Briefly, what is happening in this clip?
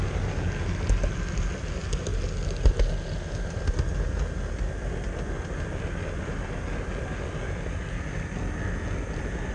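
Model train running along its track, heard from a camera riding on it: a steady low rolling rumble and rattle of wheels on rail.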